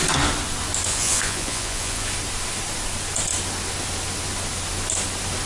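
A few faint, sharp computer mouse clicks, spread out, over a low steady hum.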